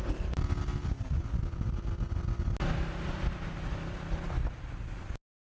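Riding a motorcycle along a road: heavy wind buffeting on the microphone over the running engine, which holds a steady note for a couple of seconds past the middle. The sound cuts off abruptly to silence near the end.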